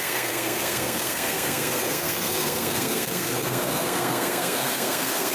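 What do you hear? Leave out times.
Model train running along the track.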